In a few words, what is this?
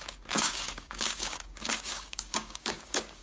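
slime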